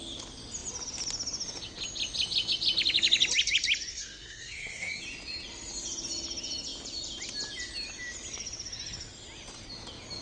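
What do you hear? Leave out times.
Outdoor birdsong: many small birds chirping and trilling.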